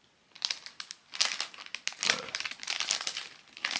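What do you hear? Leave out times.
Plastic wrapper of an instant-ramen packet crinkling as it is handled and shaken, in clusters of crackles.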